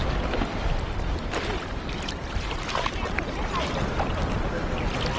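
Ocean water sloshing and splashing right at a waterproof action camera held at the surface, with wind buffeting the microphone and small scattered splashes. The sound goes duller near the end.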